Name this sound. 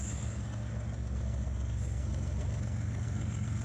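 diesel locomotive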